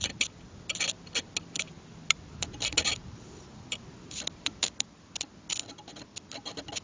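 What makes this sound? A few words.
electric arc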